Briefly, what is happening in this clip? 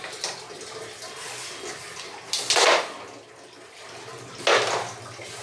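Water splashing.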